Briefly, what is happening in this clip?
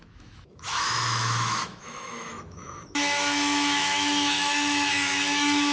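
Cordless drill driving screws through a plywood sheet into a wooden frame: several short whirring bursts.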